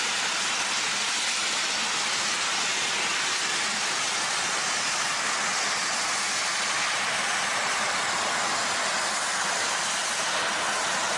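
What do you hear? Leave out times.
Loud, steady hiss of steam escaping from steam locomotive No. 45627, without a break.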